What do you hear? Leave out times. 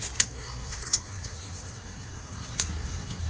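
A cat crunching dry kibble: irregular sharp crunches and clicks.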